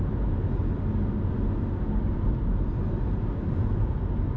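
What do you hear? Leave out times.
Cabin sound of a 2007 Audi A3 Sportback 1.6 FSI on the move: the four-cylinder petrol engine running steadily under way, with a constant drone of tyre and road noise.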